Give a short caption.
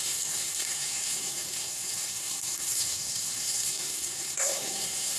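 Egg-battered eggplants (tortang talong) sizzling in a nonstick frying pan. The hiss swells a few times as a fork lifts and turns them, with a handful of light taps of the fork against the pan.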